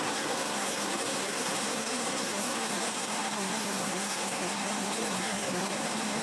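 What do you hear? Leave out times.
Remet GX100 roller grain crusher running under load, its electric motor and rollers crushing whole grain. It makes a steady low hum under a dense, even hiss of grain being crushed.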